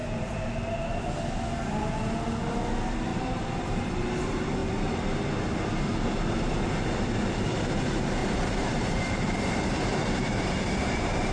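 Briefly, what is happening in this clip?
Korail Line 3 subway train heard from inside the car while running through the tunnel: the rumble of wheels on the rails grows steadily louder as it picks up speed.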